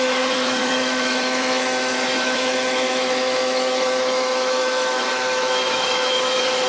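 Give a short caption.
CNC router spindle milling solid wood: a steady whine from the spinning cutter over the noisy hiss of the cut.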